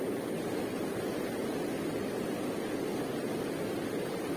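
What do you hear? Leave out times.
White water of a small river cascade pouring between boulders, a loud, steady rushing that never lets up.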